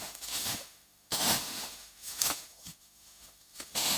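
Several short bursts of rustling and scraping, spaced about a second apart.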